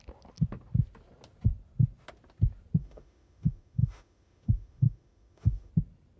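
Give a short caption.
A heartbeat.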